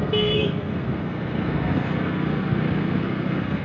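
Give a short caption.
Motorcycle engine running steadily while riding.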